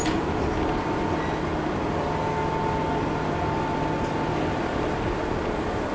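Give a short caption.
Tobu 10000-series electric train heard from inside a motor car running along the line: a steady hum from the traction motors and gearing over the rumble of wheels on rails.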